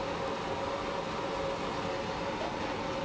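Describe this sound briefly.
Steady roar of commercial kitchen machinery, a gas-fired stir-fry kettle and its ventilation, with a constant mechanical hum of several steady tones while cabbage is stir-fried in the kettle.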